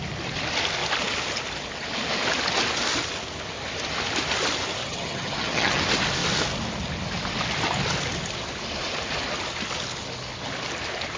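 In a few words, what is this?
waves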